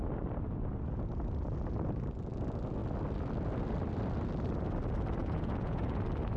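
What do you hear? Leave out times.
Wind rushing over the microphone of a camera flying under a parachute canopy: a loud, steady roar, heaviest in the low end.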